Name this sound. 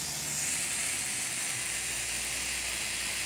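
sparkler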